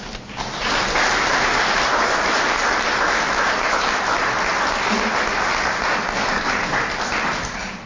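Audience applauding. The clapping starts about half a second in, holds steady and dies away near the end.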